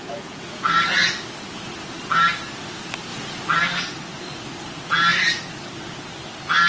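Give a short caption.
A bird calling.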